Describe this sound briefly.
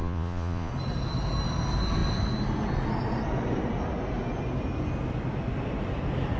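Steady rumble of traffic on a busy city street.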